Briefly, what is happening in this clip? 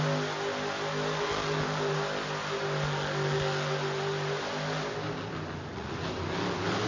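Monster truck engine revving hard during a donut run.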